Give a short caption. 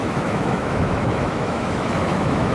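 Ocean surf breaking and washing up the sand.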